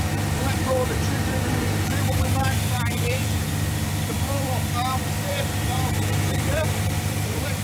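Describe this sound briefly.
Pressure washer's electric motor and W98 pump running steadily with the gun's trigger held, the pump working under pressure; a steady low hum.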